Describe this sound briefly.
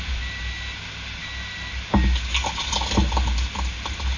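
A spoon clinking and knocking against a saucepan and bowl while liquid is spooned out, a few separate knocks over a low rumble.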